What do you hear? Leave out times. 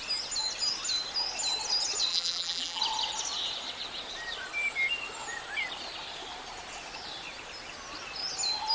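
Birds chirping and trilling in a background soundscape: bursts of high, quick chirps and trills that swell and fade in phrases, with softer lower calls in between.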